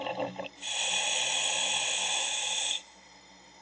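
Diver breathing in through a demand regulator: a steady hiss of about two seconds that cuts off sharply, heard over the diver communication line.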